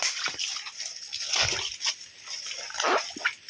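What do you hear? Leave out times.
Feet wading through a shallow, rocky stream: irregular sloshes and splashes in the water.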